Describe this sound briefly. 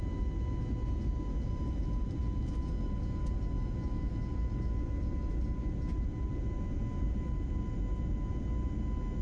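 Airliner cabin noise during the climb after takeoff: a loud, steady low rumble of engines and airflow, with a constant high-pitched tone over it.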